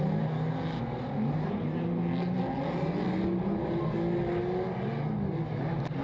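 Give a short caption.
Several banger racing cars' engines running and revving together, their notes rising and falling over one another, with scattered sharp knocks of cars hitting one another.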